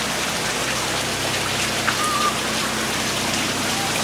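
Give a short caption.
Steady rain falling, an even hiss of drops on surfaces.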